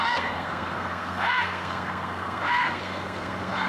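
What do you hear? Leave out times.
A goose honking in flight.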